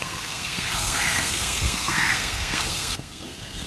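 Beef frying in a wok, a steady high sizzle that stops abruptly a little after three seconds in, with a wooden spatula scraping as the meat is stirred.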